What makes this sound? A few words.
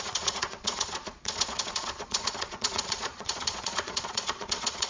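typewriter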